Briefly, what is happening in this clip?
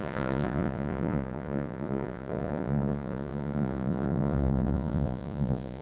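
Thunder from a nearby lightning strike.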